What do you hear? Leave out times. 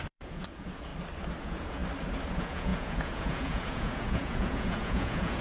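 Steam locomotive noise: a loud, steady hiss of steam with the sound of a train running.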